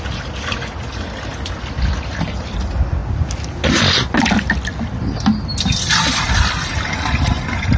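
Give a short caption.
Water trickling and pouring, a steady running-water noise through most of the stretch.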